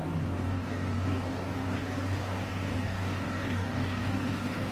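Farm tractor's diesel engine running steadily with an even low drone.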